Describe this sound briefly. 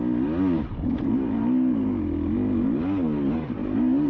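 Dirt bike engine ridden hard on an enduro trail, its pitch rising and falling over and over as the throttle is worked.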